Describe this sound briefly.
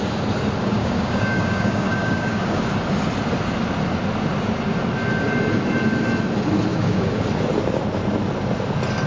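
Double-stack intermodal freight train, container-laden well cars, rolling steadily past at a grade crossing: a loud continuous rumble of wheels on rail.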